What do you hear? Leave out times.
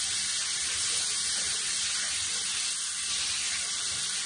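Beef cubes and diced onions sizzling steadily in a hot cast-iron skillet as they brown, stirred with a wooden spoon.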